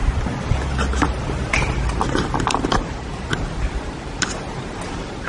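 A run of sharp, irregular clicks and knocks, densest in the first half, over a low steady background hum.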